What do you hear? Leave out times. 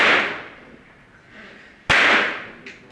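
Three .22 rimfire free-pistol shots, each a sharp crack with a trailing echo that dies away.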